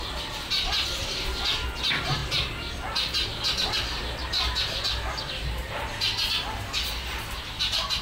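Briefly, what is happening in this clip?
Small birds chirping and twittering in quick, short, high-pitched calls that keep repeating.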